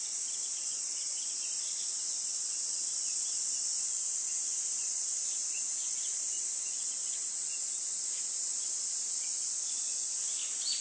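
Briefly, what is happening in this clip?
Quick runs of short, high chirping calls over a steady high-pitched hiss.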